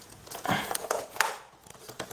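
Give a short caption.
Plastic wrapping crinkling, with irregular clicks and knocks of plastic parts being handled as a stick vacuum's aluminium tube is fitted to its floor-brush head.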